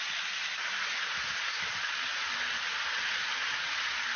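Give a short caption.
HO scale model freight trains rolling on sectional track close by.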